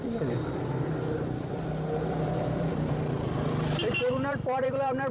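Steady, even hum of a vehicle's motor, heard from on board while it moves. A voice starts talking over it again in the last second or so.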